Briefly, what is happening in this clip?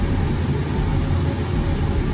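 Steady low rumbling background noise, even and unbroken, with a faint steady hum.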